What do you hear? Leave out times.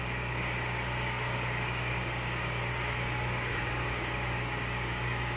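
Steady, unchanging low mechanical hum.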